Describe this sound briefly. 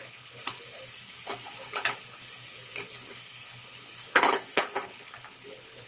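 Pork cubes with onion and garlic frying in a nonstick pan: a steady sizzle, with a plastic spatula scraping and knocking against the pan as the meat is stirred and turned.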